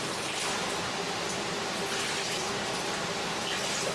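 Water pouring and splashing back into a plastic tub as handfuls of soaked granulated stone wool growing medium are squeezed out over it, in several separate pours about a second or so apart.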